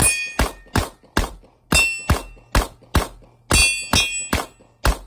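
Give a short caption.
Handgun with an extended magazine fired in a rapid magazine dump.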